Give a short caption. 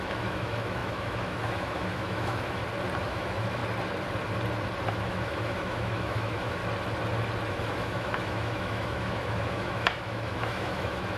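Ramen broth simmering and hissing in a steaming wok, over a steady low kitchen hum, as the noodles are stirred.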